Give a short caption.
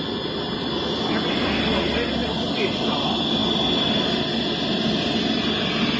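CNC router running with a steady high spindle whine over loud, even machine noise as its drilling head bores holes in a particleboard panel.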